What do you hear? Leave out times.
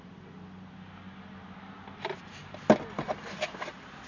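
Steady low hum inside a car.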